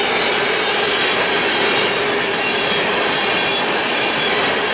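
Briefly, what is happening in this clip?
Long string of freight hopper cars rolling past: a steady rumble and clatter of steel wheels on rail, with a sustained high wheel squeal running through it.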